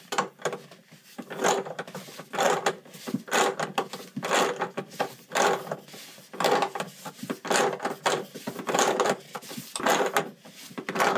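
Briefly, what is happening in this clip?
Metal tools clicking and knocking against a chrome bathtub drain as the new drain is snugged up with a tub drain wrench and pliers.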